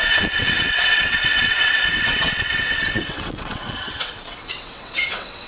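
Metal lathe boring out the inside of a cast-iron pump housing: over the machine's running, the cutting tool gives a steady high-pitched squeal that stops about three and a half seconds in. After that the lathe runs on with a few sharp clicks and knocks.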